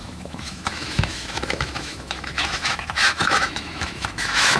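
Cardboard packaging being handled: an inner box sliding out of its card sleeve with soft scraping and rubbing, and a few light taps, the scrapes loudest in the second half.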